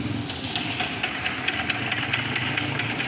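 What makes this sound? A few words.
diesel engine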